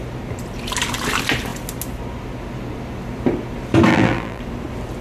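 Sliced onion dropped into a pot of water around a raw chicken, splashing twice: a lighter splash about half a second in and a louder one about three and a half seconds in.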